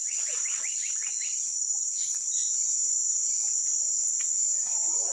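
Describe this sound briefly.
Insect chorus.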